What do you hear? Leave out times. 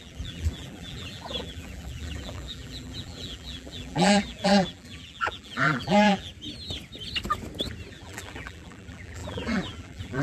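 Chickens clucking in a farmyard flock, with several louder calls scattered through.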